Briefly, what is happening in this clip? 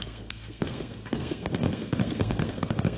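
Small-arms gunfire in a firefight.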